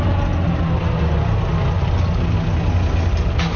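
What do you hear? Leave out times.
UTB 445 DT 4x4 tractor's diesel engine running as the tractor drives along, heard from inside its cab.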